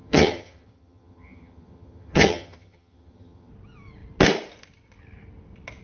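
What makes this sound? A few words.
airsoft pistol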